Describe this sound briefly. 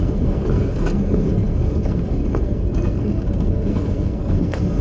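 Car driving slowly over a sandy forest dirt track, heard from inside: a steady low rumble of engine and tyres.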